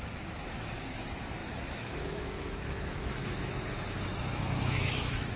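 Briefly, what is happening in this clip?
Road traffic noise.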